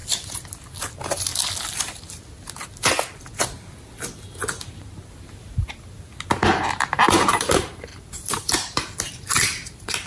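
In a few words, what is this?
slime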